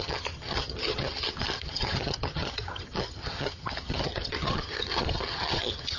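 Shaved ice crunching as it is chewed, a rapid, irregular run of crisp cracks close to the microphone.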